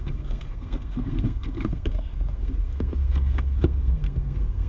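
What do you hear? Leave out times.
Plastic heater box lid being set onto the heater box and worked into place: scattered light knocks and scrapes of plastic on plastic.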